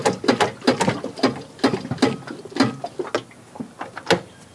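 Irregular metallic clicks and knocks, several a second, from hands working at a small Yamaha outboard motor on an inflatable dinghy.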